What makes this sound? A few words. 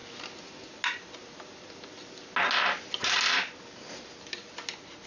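plastic packaging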